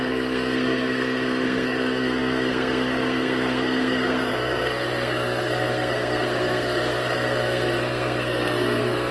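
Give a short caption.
The small gasoline engine of a Hudson Little Oscar band sawmill runs steadily and faintly as the blade is pushed through a red oak log.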